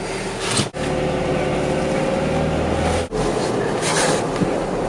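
A car running, heard from inside the cabin: a steady low engine hum with road noise, and a faint tone rising slowly in the middle. The sound breaks off abruptly twice, about a second in and about three seconds in.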